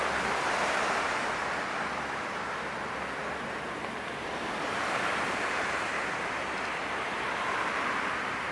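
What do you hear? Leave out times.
Street trams running on street track.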